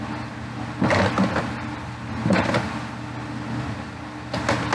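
Short clicks and knocks of small objects being handled, three times, the last a quick double click, over a steady low hum.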